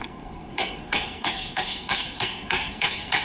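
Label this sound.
stake driving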